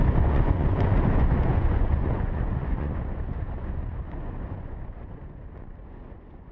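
On-bike sound of a 1984 Honda XL600R being ridden: its single-cylinder four-stroke engine and wind buffeting the chest-mounted camera's microphone, fading out steadily from about one and a half seconds in.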